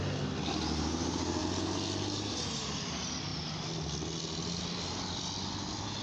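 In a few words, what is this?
dump truck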